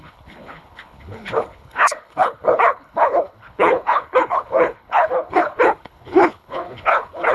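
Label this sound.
dog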